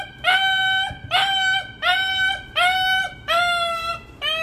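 A dog crying out in pain in a rapid series of high, pitched yelps, about two a second, the cries dropping a little in pitch near the end. The dog is in pain as its injured foreleg is bandaged without anaesthesia.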